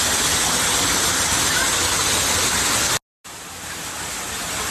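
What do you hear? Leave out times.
Steady hiss of falling water.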